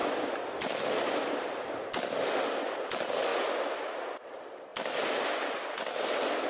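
AR-15 rifle in 5.56/.223 fired in slow aimed semi-automatic fire: five sharp shots roughly a second apart, each trailing a long rolling echo.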